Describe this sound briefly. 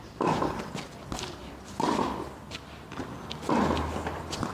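Tennis ball being hit back and forth with rackets on an outdoor hard court.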